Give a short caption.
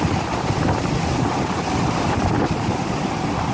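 Gale-force wind buffeting the microphone as a constant rough rumble.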